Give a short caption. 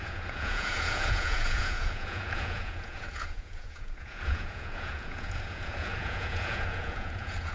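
Hiss of a rider sliding through fresh snow, swelling and fading with each turn, over a low rumble of wind on the microphone.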